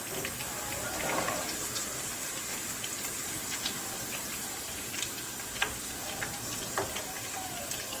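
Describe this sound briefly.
Potato fries deep-frying in a pan of hot oil, sizzling steadily, with scattered clinks and scrapes of a metal slotted skimmer against the pan as the fries are lifted out.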